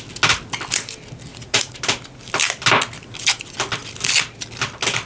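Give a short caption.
Papery garlic skins crackling and tearing as a small knife peels the cloves, in quick, irregular crisp clicks.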